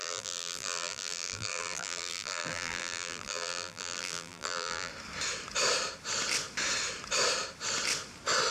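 A man breathing hard and fast in rapid, rhythmic breaths, about two a second, in the exertion of a strangling struggle.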